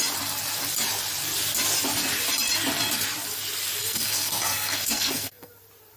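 Chopped tomatoes and onions sizzling in hot oil in a kadai while a metal spatula stirs and scrapes against the pan. About five and a half seconds in the sound drops suddenly to a faint sizzle.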